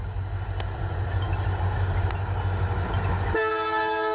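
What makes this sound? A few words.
diesel locomotive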